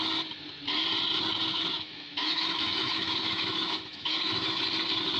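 BMW 3 Series saloon's exhaust blaring as the engine is revved and held at high rpm, let off briefly three times and brought straight back up. This is a stationary exhaust noise test at the tailpipe.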